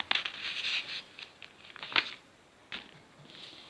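Glossy paper catalogue pages being turned by hand: rustling in the first second, then a few light taps and crinkles as the page settles.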